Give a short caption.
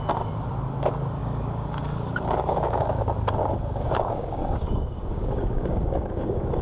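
Wind rushing over the camera microphone, with road noise, while riding along a street.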